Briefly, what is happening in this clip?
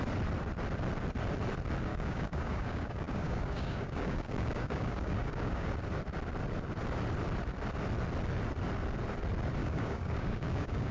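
Loud, steady wind rush buffeting the microphone of a Suzuki scooter riding at about 89 km/h on an open highway, mixed with the scooter's running and tyre noise.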